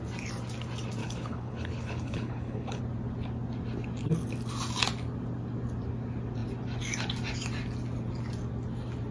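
A toddler biting into and chewing a raw apple, with small wet crunches and two louder crisp bites about four and five seconds in, over a steady low hum.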